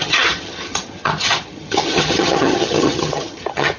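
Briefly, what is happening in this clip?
Hands digging through foam packing peanuts in a cardboard box: irregular rustling and squeaking of the foam, with a few sharp clicks of plastic paint pots knocking together.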